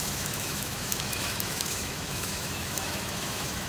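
Areolata sea snails grilling on a wire rack over a charcoal fire: a steady hiss with scattered small crackles and pops, over a steady low rumble.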